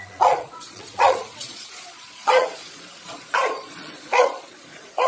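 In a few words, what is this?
dog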